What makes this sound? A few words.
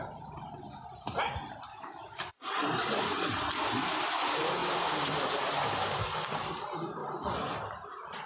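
dog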